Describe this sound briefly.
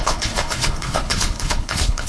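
A deck of tarot cards being overhand-shuffled.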